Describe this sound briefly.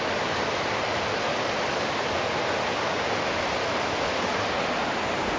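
Mountain creek rushing over boulders, a steady, unbroken hiss of white water.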